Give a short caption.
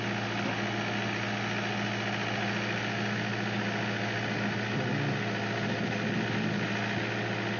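Takeuchi TL240 compact track loader's diesel engine running steadily as the machine carries a stack of harvest bins.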